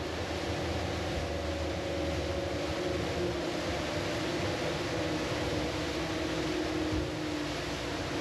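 Contender 39ST center-console boat running steadily at speed: its outboard engines give a steady tone under a rush of wind and water noise.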